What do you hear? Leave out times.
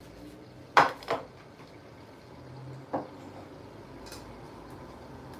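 Crockery and cutlery clinking now and then out of shot.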